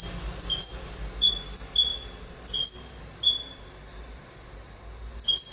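European goldfinch chirping: a quick run of short, high, downward-slurred notes for about three and a half seconds, a pause, then two more near the end.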